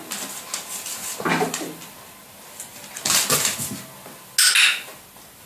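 A dog's paws and claws moving on a wooden floor as it settles into a down, with a short, sharp hissing noise about four and a half seconds in.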